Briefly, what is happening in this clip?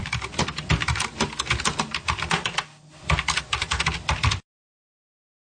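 Computer keyboard typing sound: quick, irregular key clicks, with two short pauses, as a typing effect.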